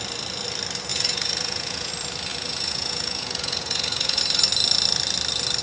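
Distant CN diesel-electric freight locomotive running at low throttle as it creeps forward, a steady low rumble, with a steady high-pitched ringing over it that grows louder in the last couple of seconds.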